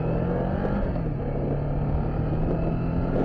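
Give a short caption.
Kawasaki Z400's parallel-twin engine pulling on the road.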